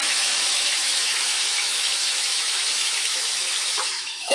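Marinated chicken sizzling as it lands in hot oil in an aluminium pot, a steady hiss that slowly fades. A sharp metallic clank about four and a half seconds in.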